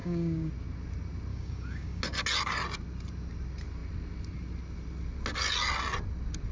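Knife sawing through the crunchy sesame-seed crust of a seared tuna steak and scraping on a metal plate: a few short scrapes at the start, then two longer rasping strokes about two and a half and five and a half seconds in, over a steady low hum.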